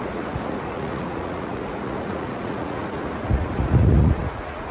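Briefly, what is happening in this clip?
Shallow river rushing steadily over rocks and riffles.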